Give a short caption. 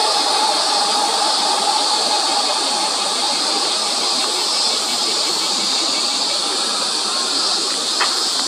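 Steady, even hissing background noise.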